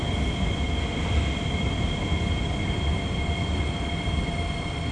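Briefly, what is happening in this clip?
Kawasaki–CRRC Qingdao Sifang C151A metro train pulling in alongside the platform and slowing to a stop.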